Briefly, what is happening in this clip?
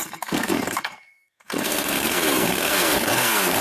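Chainsaw engine running at high speed while carving wood, its pitch repeatedly sagging and climbing back. There is a short burst first.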